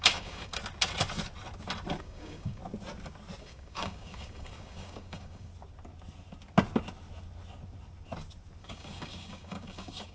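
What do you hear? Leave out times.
Scattered light clicks and taps of small screws, washers and nylock nuts being handled and fitted by hand into a plastic dash panel.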